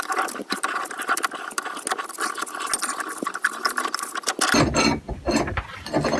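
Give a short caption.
Hammer and hand tools on a rusty cast-iron Record No. 5 bench vice being dismantled, making sharp metal taps and clinks.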